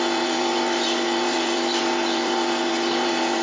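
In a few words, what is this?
house sparrow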